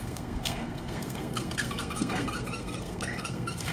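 Pembroke Welsh corgi whining eagerly in short high yips while waiting for a ball to be thrown.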